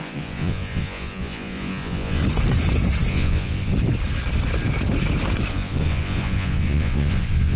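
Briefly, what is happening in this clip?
Mountain bike descending a rocky dirt trail: tyres rumbling over rocks and roots, the bike knocking and rattling on the hits, with wind buffeting the microphone.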